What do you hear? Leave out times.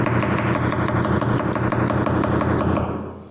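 Chef's cleaver chopping peppers on a wooden cutting board in scattered sharp knocks.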